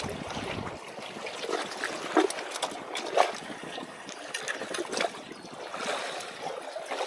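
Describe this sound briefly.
Seawater washing and trickling among concrete breakwater blocks, with scattered small clicks and taps throughout.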